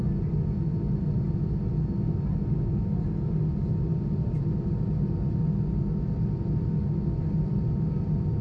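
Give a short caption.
Airbus A320 cabin noise on the ground: a steady low rumble from the engines at idle and the airflow.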